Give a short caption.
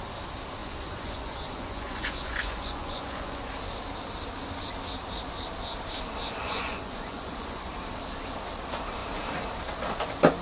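Insects chirring steadily in the background, a high-pitched pulsing trill. A few sharp clicks break through.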